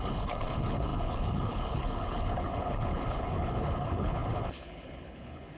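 Wind buffeting the microphone of a camera on a moving road bike, a loud, steady low rush. About three-quarters of the way through it drops suddenly to a much quieter hiss.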